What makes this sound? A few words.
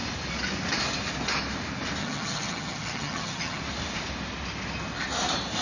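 freight train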